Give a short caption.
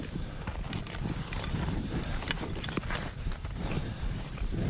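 Skis sliding and scraping over snow on a fast downhill run, with many quick knocks and clatters from skis and poles over a steady low rumble.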